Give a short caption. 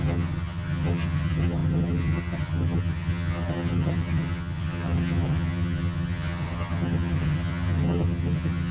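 High wind buffeting the microphone, an uneven low rumble that rises and falls with the gusts.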